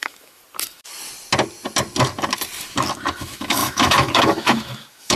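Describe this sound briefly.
Hand ratchet wrench clicking in quick, uneven runs as it backs out the small screws of a fuel pump access plate.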